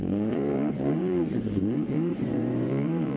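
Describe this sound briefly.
Snowmobile engine running as the sled is ridden, its pitch rising and falling again and again with the throttle.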